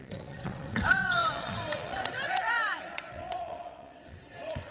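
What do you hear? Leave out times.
Basketball being dribbled and bounced on a hardwood gym floor, a string of knocks throughout.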